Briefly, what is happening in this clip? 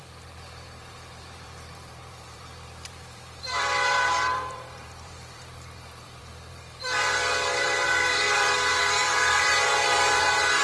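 Freight diesel locomotive horn blowing for a grade crossing.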